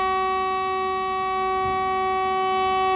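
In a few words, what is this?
train horn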